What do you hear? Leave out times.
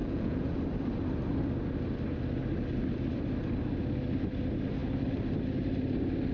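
Triumph Scrambler 900's parallel-twin engine running steadily at cruising speed, with wind rushing over the microphone and tyre and road noise.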